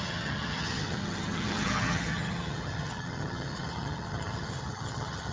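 Motor vehicle engine running with a steady low drone, swelling louder for about a second around one and a half seconds in and then settling back.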